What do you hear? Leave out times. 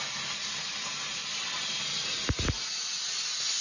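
Primeweld Cut60 air plasma cutter firing through its IPT-60 torch at 45 amps and 60 PSI air.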